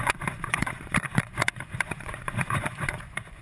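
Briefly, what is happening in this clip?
Mountain bike ridden fast over a bumpy dirt trail, heard from a rider-mounted camera: a steady rush of wind and tyre noise, broken by many quick rattles and knocks as the bike jolts over the ground.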